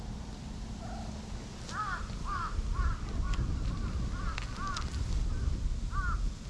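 A series of about eight short, arched animal calls, roughly one every half second, starting about one and a half seconds in, over a low wind rumble on the microphone.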